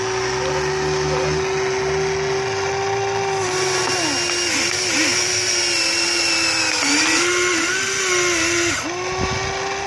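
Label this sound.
toy excavator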